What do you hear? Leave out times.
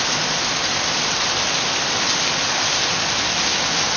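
Steady rain falling, an even hiss of many drops that does not let up.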